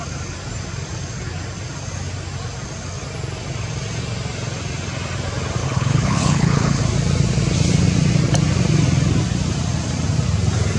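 An engine running steadily with a low pulsing hum, growing louder about halfway through and again near the end.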